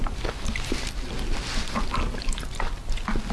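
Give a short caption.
Close-miked eating of braised beef bone marrow: wet chewing, sucking and mouth smacks, with clicks and scrapes of a metal spoon digging marrow out of the bone rings. A dense string of short clicks and smacks.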